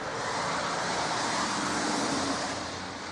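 A pickup truck driving by on a wet road: engine and tyre hiss swell, loudest about two seconds in, then ease off.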